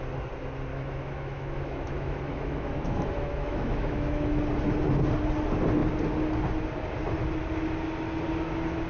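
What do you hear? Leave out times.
Onboard running sound of a Seibu 2000 series electric train pulling away, with the whine of its field-chopper-controlled DC traction motors and gears rising steadily in pitch.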